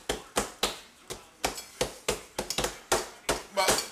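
Hands slapping and patting pizza dough flat on a wooden cutting board, shaping it into a round: a quick, irregular series of sharp slaps, about three a second.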